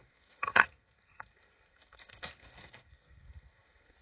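Stones knocking together on a pebble beach: one sharp clack with a brief ring as a flat stone is set down on another, about a second in. After it come scattered small clicks and crunches of pebbles shifting underfoot.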